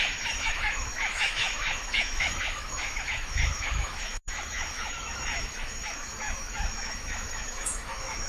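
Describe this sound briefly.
Rural tropical ambience: insects shrilling in steady high tones.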